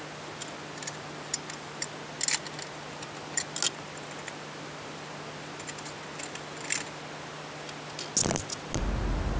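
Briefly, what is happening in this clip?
Light, scattered clicks and taps of small metal engine parts being handled.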